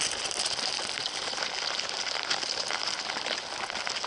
Aukštaitija National Park, Lithuania, ants
ants on the fallen branch. contact microphones
Utena district municipality, Lithuania, 26 May 2012, 16:30